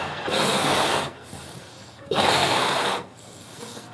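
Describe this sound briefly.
A person blowing hard into a balloon to inflate it.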